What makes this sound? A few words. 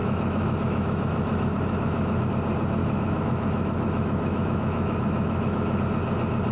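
tank engine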